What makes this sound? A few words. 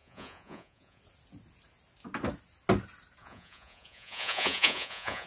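broom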